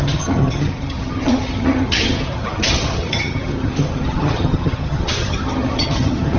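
Spoon and fork clinking and scraping against plates while eating, in scattered, irregular clicks.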